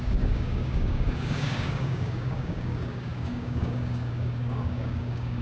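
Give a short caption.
Tourist road train's engine running steadily as it drives along, with road rumble and occasional clicks and rattles.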